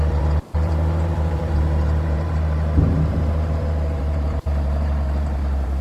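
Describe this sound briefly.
Steady, loud drone of heavy machinery with a deep hum and higher overtones, in a deep concrete tunnel shaft where a tunnel boring machine is breaking through.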